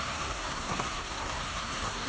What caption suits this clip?
Rainroof outside
rain on shed roof exterior